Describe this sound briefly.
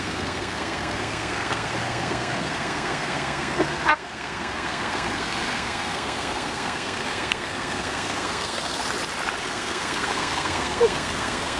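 Steady rush of floodwater.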